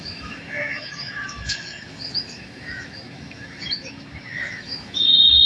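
Outdoor ambience of scattered faint bird chirps over a low rumble; about five seconds in, a loud, steady, high-pitched insect buzz starts up.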